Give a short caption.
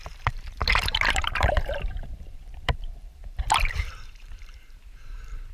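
Underwater sound through a GoPro HERO4's waterproof housing: water gurgling and sloshing with many scattered clicks and knocks and a few louder rushes, over a steady low hum.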